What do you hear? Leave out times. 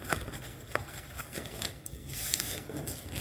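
A sheet of printed paper being folded and creased by hand against a tabletop.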